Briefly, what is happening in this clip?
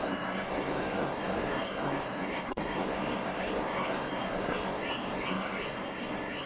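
Outdoor bush ambience.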